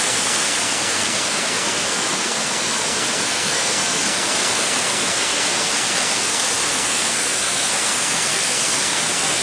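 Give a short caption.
Waterfall: the steady rush of falling water, an even, unbroken hiss.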